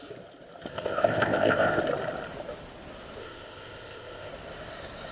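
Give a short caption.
Scuba diver's exhaled breath bubbling out of the regulator, heard underwater.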